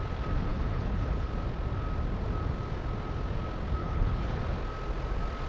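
Steady low rumble and rushing noise of a container ship passing close by, with a faint, high steady tone over it.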